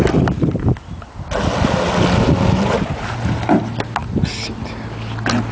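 Remote-control boat handled close to the microphone, with knocks and clicks throughout. A rush of noise lasts about a second and a half early on, then a steady low motor hum runs until shortly before the end.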